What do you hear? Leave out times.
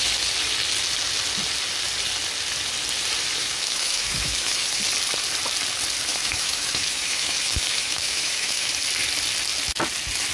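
Chicken thigh strips and pork shoulder slices sizzling steadily in hot olive oil in a cast-iron grill pan on high heat. A few light clicks of a fork and tongs against the pan as the pieces are turned.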